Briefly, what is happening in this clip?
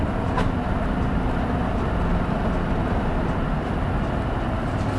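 Cabin sound of a Hino Poncho small low-floor bus under way: its diesel engine drones steadily over road rumble.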